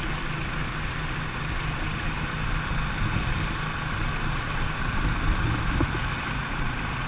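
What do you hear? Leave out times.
A small engine running steadily, a low even hum typical of a gold suction dredge's motor, under the rush and splash of shallow river water around an inflatable boat being waded and towed through the current.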